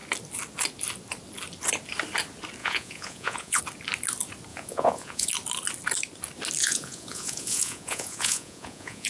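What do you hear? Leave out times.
Crisp croffle (croissant-dough waffle) being bitten and chewed close to the microphone.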